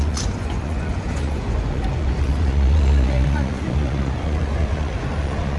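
Road traffic passing close by: a low vehicle rumble that swells about halfway through, over a crowd's faint chatter.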